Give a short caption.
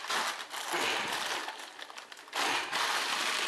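Plastic wrapper of a Maggi instant noodle packet crinkling and crackling in irregular bursts as hands squeeze, twist and tug at it to tear it open.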